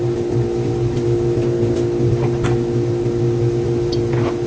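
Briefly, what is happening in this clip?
A steady low hum made of several fixed tones, with a few faint, light ticks now and then.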